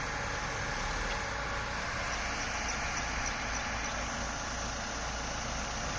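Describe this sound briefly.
Diesel engines of a Hyundai 140 LC-7 crawler excavator and a backhoe loader running steadily as the excavator drives onto a lowbed truck trailer.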